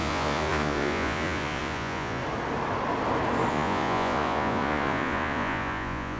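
1998 BMW R1100S's air/oil-cooled boxer twin idling steadily through a Stainless Tune aftermarket exhaust.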